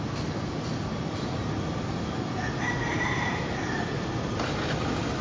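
Steady street and vehicle noise with a brief high-pitched squeal a little over two seconds in, then a short clatter about four seconds in.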